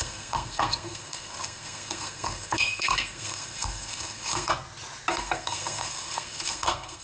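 Wooden spatula scraping through roasting semolina (rava) and knocking against the side of the pan while stirring, with irregular taps.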